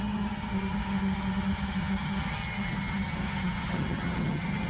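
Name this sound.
quadcopter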